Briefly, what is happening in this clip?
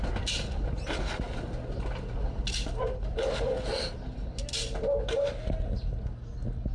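Mixed pigeon grain scooped from a plastic tub with a plastic scoop and poured into a metal feeding trough: irregular rattles and sharp clicks as the dry corn and peas land on the metal and scrape in the tub.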